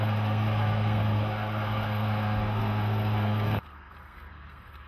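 Small two-stroke Mofa engine running at a steady pitch while riding, with road and wind noise. It cuts off abruptly about three and a half seconds in, leaving a much quieter background with a few faint ticks.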